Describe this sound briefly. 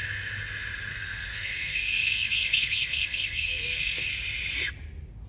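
Vocal imitation of wind in the reeds: a man blowing a steady, breathy hiss through rounded lips.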